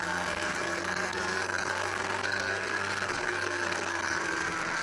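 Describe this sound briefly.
Motorcycle engine running under way, heard from a camera on the moving bike, with steady wind and road rush.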